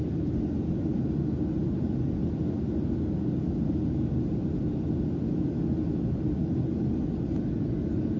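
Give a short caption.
Jet airliner cabin noise in cruise: the steady roar of the engines and airflow over a Boeing 737's fuselage, even and unchanging, with its weight in the low range.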